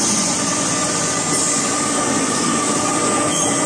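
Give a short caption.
Richpeace automatic pillowcase template sewing machine running: a steady mechanical hum with several held tones and a high hiss.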